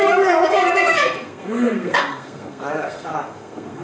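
High-pitched wordless vocal cries: a long wavering one at the start, a shorter one about two seconds in, then fainter ones.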